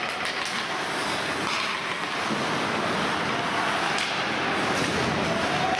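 Hockey game in play: a steady, noisy wash of rink sound with a few short, sharp knocks.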